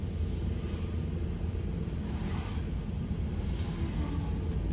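Car driving at road speed, heard from inside the cabin: a steady low rumble of tyres and engine, with two brief swells of hiss midway.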